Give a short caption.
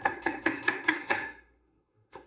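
Kitchen knife chopping red onion on a wooden cutting board.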